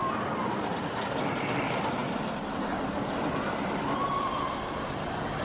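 Silver Bullet inverted steel roller coaster train running along its track overhead: a steady rumble of wheels on the steel rail.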